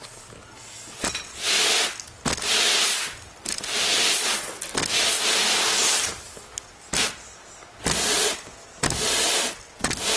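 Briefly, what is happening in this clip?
Stiff-bristled push broom sweeping across carpet and hard floor, heard up close at the broom head.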